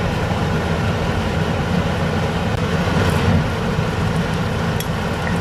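Steady low rumble with a hiss from the stove while sauce cooks in a wok, with a faint tap about four and a half seconds in.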